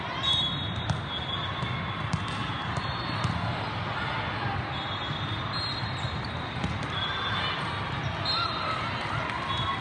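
Indoor volleyball game: a few sharp ball hits and short high squeaks over a steady din of crowd chatter in a gym.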